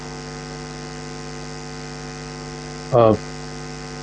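Steady electrical mains hum, a low buzz made of several steady tones. About three seconds in, a short vocal sound stands out briefly as the loudest thing.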